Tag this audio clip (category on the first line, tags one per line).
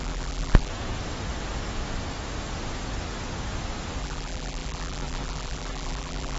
Soundscapes > Nature
alice-holt-forest
data-to-sound
field-recording
modified-soundscape
raspberry-pi